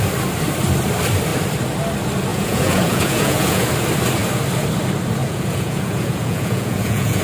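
Floodwater rushing and sloshing around a car driving slowly through a flooded road, over a steady low engine hum, heard from inside the car's cabin. The rush swells about two and a half seconds in.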